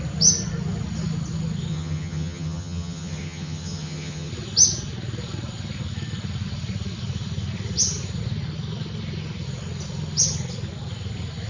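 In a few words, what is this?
bird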